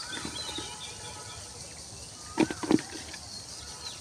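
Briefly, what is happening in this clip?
Birds chirping and calling, many short repeated chirps and rising whistles, louder in clusters a few times, over a faint steady outdoor background.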